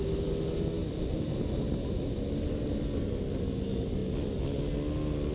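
Onboard sound of a CG 300 race motorcycle's single-cylinder engine at high revs down the straight. The pitch drops about half a second in as the rider eases off for the curve, then climbs again near the end, with heavy wind noise on the microphone.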